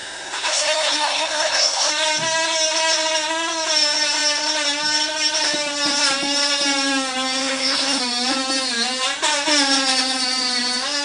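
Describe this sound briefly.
Small handheld rotary tool grinding a pruning wound smooth on a Japanese maple trunk.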